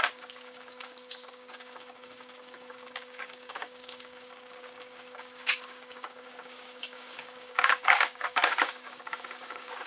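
Brush scrubbing a Subaru EJ20 aluminium engine block in a parts-washer tub, with cleaning fluid running from the brush, over a steady faint hum. Scattered light scrapes and clicks, then a cluster of louder knocks near the end as the heavy block is turned over in the tub.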